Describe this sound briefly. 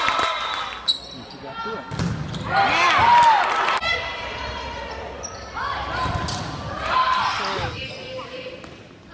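Indoor volleyball play on a hardwood gym court: repeated sharp hits of the ball and short squeaks of shoes on the floor, with voices of players and spectators echoing in the hall.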